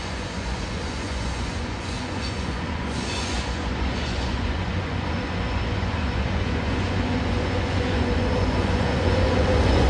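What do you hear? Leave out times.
A class diesel-electric locomotive A78 running light engine past, its engine running with a steady hum that grows louder as it approaches and stays loud as it goes by. A sharp click sounds just before the midpoint.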